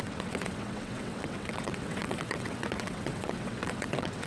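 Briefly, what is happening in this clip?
Steady rain falling on wet pavement, with many sharp taps of individual drops striking close by at irregular intervals.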